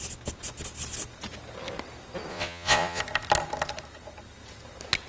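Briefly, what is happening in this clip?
Marker pen writing on a flip-chart board: faint, quick scratchy strokes in several runs.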